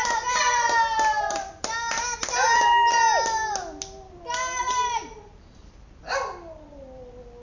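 Lhasa apso howling ("singing") in a series of drawn-out, wavering calls, the last one, a little past the middle, gliding down in pitch. Sharp clicks or claps run through the first half.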